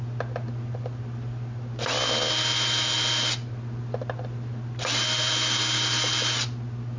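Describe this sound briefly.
Cordless drill-driver with a Torx bit backing out the platter screws of an opened hard drive.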